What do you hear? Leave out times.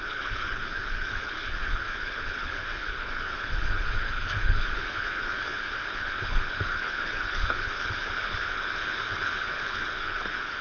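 Whitewater rapids rushing steadily around a kayak, with irregular low thumps throughout.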